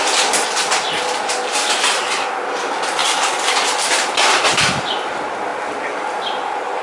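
Crinkling and rustling of plastic instant-noodle packets being handled, in quick irregular crackles, with two louder rustles about four seconds in; a faint steady hum lies underneath.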